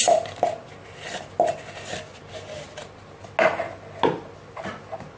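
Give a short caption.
Metal spoon stirring melted chocolate in a cut-open metal drink can, knocking and scraping against its sides in irregular clinks.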